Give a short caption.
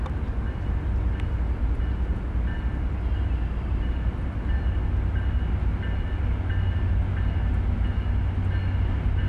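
Low diesel rumble of an approaching freight train's locomotives, an EMD SD70M-2 and a GE C40-8, growing slowly louder as the train nears.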